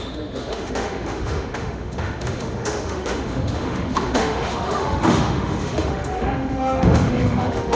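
Squash rally: a string of sharp knocks, irregularly spaced about a second apart, as the rubber ball is struck by the rackets and rebounds off the walls, echoing in the hall.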